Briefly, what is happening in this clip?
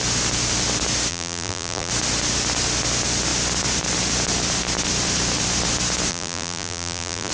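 Steady videotape hiss with a low mains hum and scattered faint clicks and crackles, the noise floor of a dubbed tape with no sound from the scene.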